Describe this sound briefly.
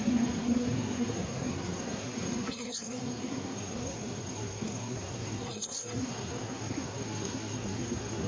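Truck engine and tyre noise heard from inside the cab while driving on a wet road.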